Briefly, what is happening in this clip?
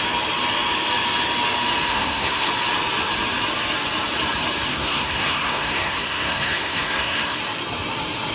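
Band sawmill blade cutting lengthwise through a large teak log, with a steady hissing saw noise over the running machine.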